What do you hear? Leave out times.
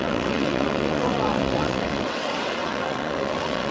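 Military aircraft engines running, a steady dense noise that slowly grows louder.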